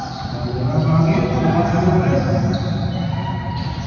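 A basketball bouncing on a hardwood gym floor during a game, with players' voices calling out across the court.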